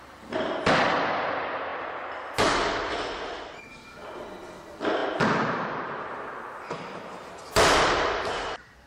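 Four loud slams a couple of seconds apart, each ringing out in a long echoing decay.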